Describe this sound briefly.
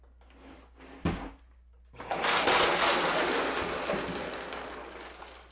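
A blue plastic storage tote being handled: a knock.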